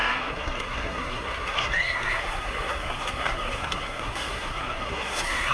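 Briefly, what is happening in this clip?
Diesel engines of heavy earthmoving machinery running hard, a continuous mechanical engine noise.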